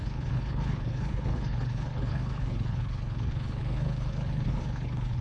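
Motorcycle engine running at a steady, unchanging pitch, with a steady rush of noise over it.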